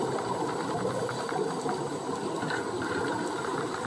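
Underwater ambient noise: a steady low rushing with many scattered sharp clicks and crackles.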